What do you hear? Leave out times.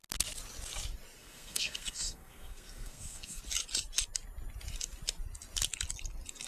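Camping gear being handled and unpacked: a quick, irregular run of clicks, rattles and scrapes over a low rumble on the microphone.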